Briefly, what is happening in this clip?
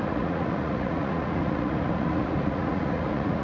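Steady hum of a Renfe AVE high-speed electric train standing at the platform, its onboard equipment running, with a few brief faint high ticks.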